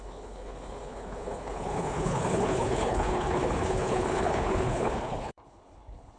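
TransPennine Express Class 185 diesel multiple unit passing close by. Engine and wheel-on-rail noise builds over the first two seconds, then holds loud with a steady droning note, and cuts off suddenly near the end.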